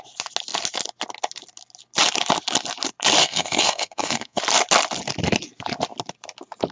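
Trading cards and their packaging being handled: a quick run of rustles, scrapes and small clicks, sparse at first and busiest from about two seconds in until about five and a half seconds in.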